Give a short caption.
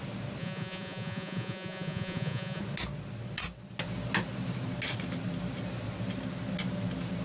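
Small metal tool parts handled by hand: scattered light clicks and taps as a tiny hex key and screw are picked up and worked into the saw's blade clamp.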